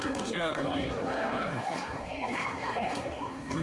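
Several people talking at once, indistinct overlapping chatter, with a few sharp clicks in the first second.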